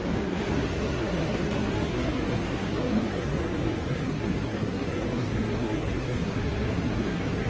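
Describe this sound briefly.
Surf breaking and washing up the sand in a continuous rush, swelling a little now and then.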